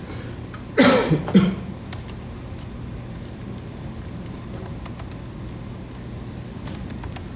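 A person coughs twice, close by, about half a second in, over the steady low hum of a quiet room; a few faint clicks follow later.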